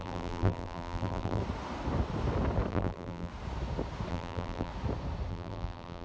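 Keikyu 2100-series electric train passing through the station at speed without stopping: a loud rush of air buffeting the microphone, with repeated sharp clacks of the wheels running over the rails.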